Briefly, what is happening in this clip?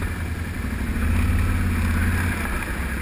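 Can-Am ATV's V-twin engine running at low speed over loose rock scree, its low drone rising and falling.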